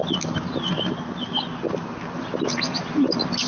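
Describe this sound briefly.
Footsteps on a concrete sidewalk as a small group walks, with birds chirping.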